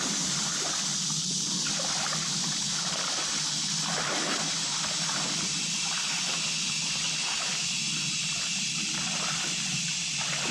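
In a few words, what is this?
wading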